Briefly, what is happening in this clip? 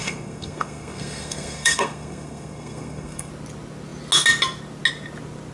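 Metal spoon clinking against a glass food container.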